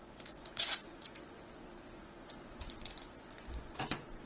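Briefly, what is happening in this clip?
Scattered light clicks and plastic rustles from trading cards and their hard plastic holders and sleeves being handled and set down on a wooden desk.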